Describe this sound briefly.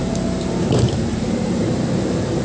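Hand tools (pliers and scissors) handled on a tabletop.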